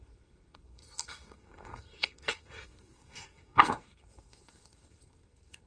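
Glossy photobook pages being turned and smoothed flat by hand: a few soft paper rustles and brushes, the loudest just before three and a half seconds in.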